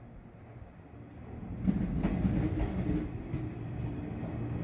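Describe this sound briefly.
Shinano Railway 115 series electric train standing with a steady hum.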